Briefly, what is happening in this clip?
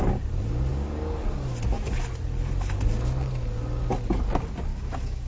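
Suzuki Jimny's engine heard from inside the cabin.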